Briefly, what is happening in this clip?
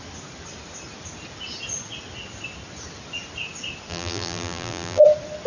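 An alimokon dove calling.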